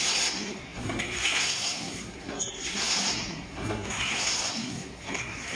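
Full-automatic hexagonal chicken-wire mesh weaving machine running, its mechanism cycling in a rattling, hissing rhythm that swells about every second and a half. A sharp click comes about two seconds in.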